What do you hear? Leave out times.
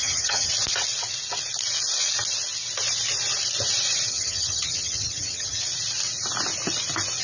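Chopped garlic, ginger and onion sautéing in hot oil in a nonstick pan, sizzling steadily, with a spatula scraping and clicking against the pan as it stirs.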